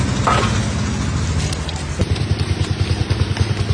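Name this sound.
engine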